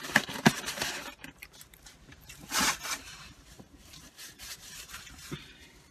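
A foam clamshell takeout box being handled and shut, with sharp creaks and clicks in the first second or so. Then a paper napkin rustling and crumpling, loudest about three seconds in.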